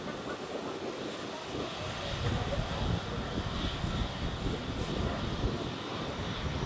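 Airbus A330-200 jet airliner landing: a steady, rumbling rush of engine and air noise with no clear tone.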